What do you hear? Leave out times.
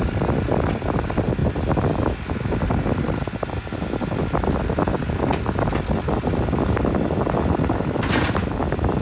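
Small crawler excavator's diesel engine running hard as the machine hauls itself through deep mud, with frequent sharp clanks from the machine.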